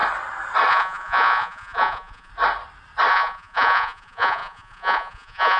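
Model steam locomotive's sound unit playing steady exhaust chuffs, nearly two a second, with a steady hiss joining in about five seconds in.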